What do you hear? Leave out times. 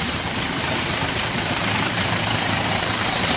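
Helicopters running at close range: a loud, steady rush of turbine and rotor noise.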